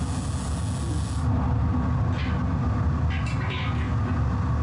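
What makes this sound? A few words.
welding arc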